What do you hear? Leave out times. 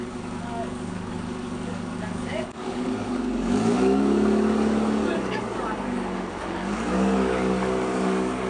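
Classic convertible sports car's engine idling.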